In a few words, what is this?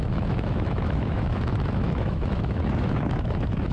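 outboard motor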